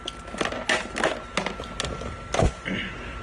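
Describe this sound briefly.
A run of sharp clicks and knocks from a plastic food container and fork being handled.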